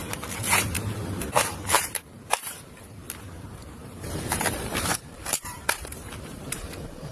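Red plastic M4-style toy rifle giving a string of sharp, irregularly spaced cracks and clicks, about a dozen in all.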